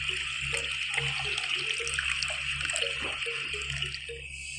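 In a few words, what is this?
pouring liquid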